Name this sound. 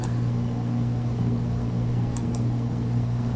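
computer mouse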